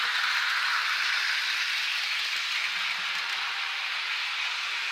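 HO scale Bachmann model train running along the track close by, a steady hissing noise of wheels and motor.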